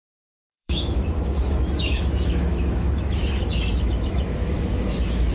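Outdoor ambience: birds chirping in short falling calls over a steady high whine and a strong low rumble, cutting in suddenly about a second in.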